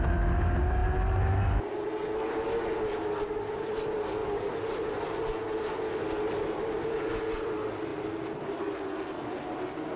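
Late model stock car's V8 engine heard from inside the car, running hard with its pitch rising slightly, then holding steady. About one and a half seconds in, the deep rumble drops away abruptly and a dense rattling carries on over the engine.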